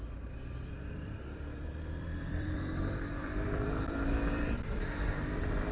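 Motorcycle engine heard from the rider's seat, accelerating as it rises in pitch, dipping briefly about four and a half seconds in and then climbing again, over a steady low wind rumble.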